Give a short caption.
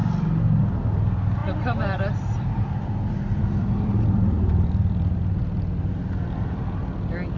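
Steady low hum of a car's engine running, heard from inside the cabin, with a few short bursts of voices.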